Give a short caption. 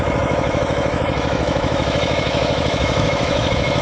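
Two-wheel hand tractor's single-cylinder diesel engine running steadily.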